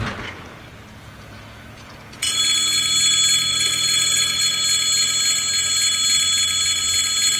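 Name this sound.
crossing bell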